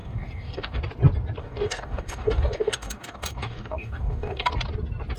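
Scattered light clicks and taps of a serpentine belt being fitted by hand over the engine's pulleys.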